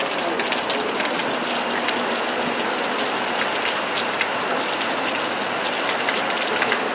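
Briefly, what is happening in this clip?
Steady heavy rain, an even hiss, with a dense rapid ticking of drops striking a hard surface close by.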